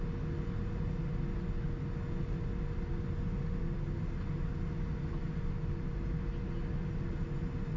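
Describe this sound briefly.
Steady low rumble of a Boeing 787-9's engines and airflow heard inside the cabin, with a few faint steady hums above it.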